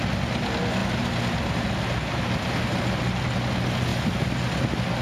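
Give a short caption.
Belt-driven antique threshing machine running steadily as it threshes wheat: a constant low hum under a broad rushing noise.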